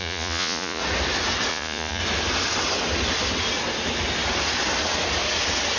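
Loud, dense rumbling roar with a heavy low end that swells and eases several times.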